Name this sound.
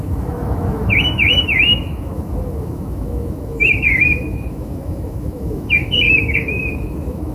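bird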